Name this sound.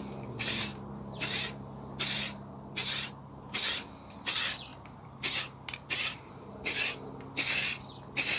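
spray can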